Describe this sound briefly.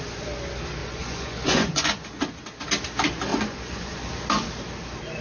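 A few sharp metal clicks and clanks over near silence.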